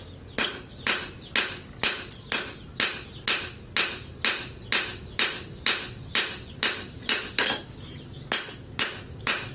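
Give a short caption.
Blacksmith's hand hammer striking a red-hot axe head on a steel post anvil.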